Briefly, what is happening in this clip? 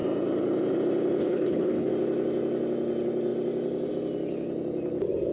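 Scale RC dump truck's onboard sound module playing a simulated diesel engine, revving up and down as the truck drives.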